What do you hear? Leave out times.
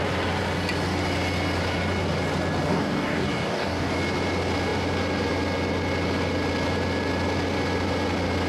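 Fendt 718 Vario tractor's diesel engine running steadily under load while it works a Maschio seedbed implement, with a steady hum and several held whining tones over it.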